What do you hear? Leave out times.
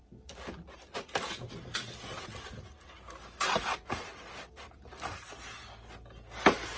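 Cardboard doll box with a plastic window being opened by hand: irregular rustling, scraping and tearing of the flaps and inner tray.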